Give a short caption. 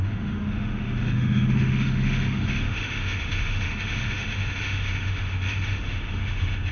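C6 Corvette's V8 running on the move, with wind and road rush on a hood-mounted camera.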